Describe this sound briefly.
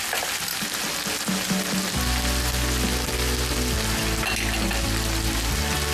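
Tandoori-marinated chicken pieces sizzling in hot oil in a frying pan, a steady frying hiss.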